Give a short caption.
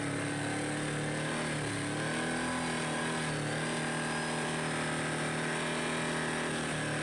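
Can-Am Maverick 1000R side-by-side's V-twin engine running under way, heard from on board.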